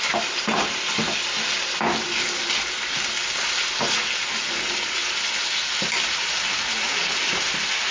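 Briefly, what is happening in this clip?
Ground beef, diced onions and peppers sizzling steadily in a skillet as they are stirred with a wooden spoon, with occasional short knocks and scrapes of the spoon against the pan.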